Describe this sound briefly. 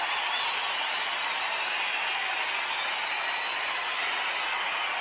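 Live concert audience applauding and cheering, a steady dense clatter of clapping that holds at an even level throughout.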